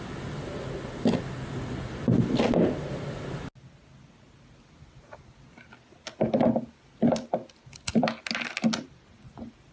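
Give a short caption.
A knife slicing through a block of soap, a few crisp cutting strokes over a faint hiss. After a short silence, hands break and crumble a crunchy chunky bar, with irregular bursts of crackling crunches that come and go.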